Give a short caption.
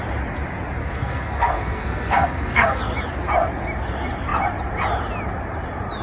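A young beagle giving voice on a rabbit's trail.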